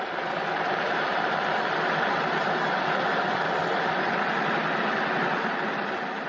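Inline speed skate wheels rolling on asphalt: a steady rolling rumble that fades in at the start and fades out near the end.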